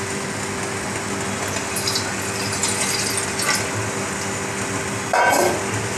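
Water poured from a steel jug into a steel pot, a faint splashing trickle, then a sudden sharp knock about five seconds in.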